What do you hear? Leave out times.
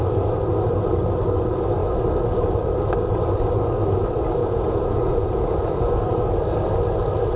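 Steady rush of wind over a handlebar-mounted action camera's microphone, with road rumble from a road bicycle rolling along the street.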